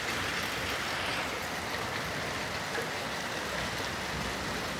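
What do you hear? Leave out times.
Heavy rain mixed with hail pelting the ground: a dense, steady hiss dotted with many sharp ticks of stones striking.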